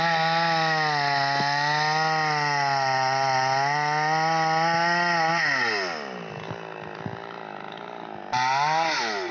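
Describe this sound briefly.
Petrol chainsaw cutting through tree branches.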